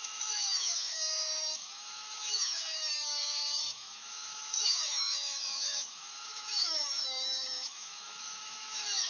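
Handheld angle grinder cutting a circle out of strong plastic from a pipe. Its motor whine drops in pitch each time the disc bites into the plastic, with a rasping hiss, then recovers, in about four short cutting passes.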